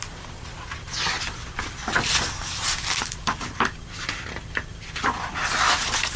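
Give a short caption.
Pages of a hardcover picture book being turned and the book handled.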